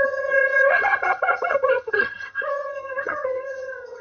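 A boy's long, high drawn-out "woooo" cheer: held steady for about a second, then wavering rapidly for about a second, then a second long note that slowly falls.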